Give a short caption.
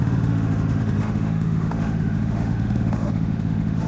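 2001 Polaris Edge 600 snowmobile's two-stroke twin engine running steadily on its first start of the season after spring storage.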